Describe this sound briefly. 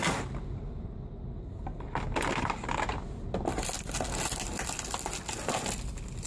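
Handling noise from unboxing a toy quadcopter: clicks, knocks and rustling of the moulded plastic tray, the plastic transmitter and a plastic parts bag. It comes in separate bursts.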